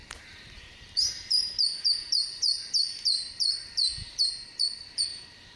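A bird calling close by: a rapid series of about fourteen short, high, downward-slurred whistled notes, roughly three a second, starting about a second in and stopping near the end.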